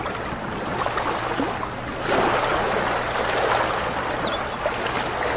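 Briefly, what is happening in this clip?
Mountain stream running, a steady rush of water that swells and ebbs with gurgles and splashes.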